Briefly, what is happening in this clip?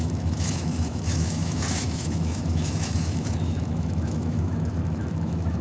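Plastic wrap around a head of lettuce crinkling and rustling in bursts as it is handled, over a steady low hum.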